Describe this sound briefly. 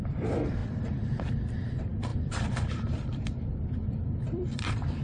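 Magazine pages being handled and turned by hand.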